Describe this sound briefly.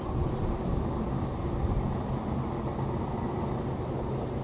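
Steady wash of wind and water noise with a faint low hum aboard a small fishing boat.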